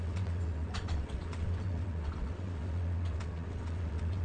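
A few scattered computer keyboard keystrokes over a steady low electrical hum.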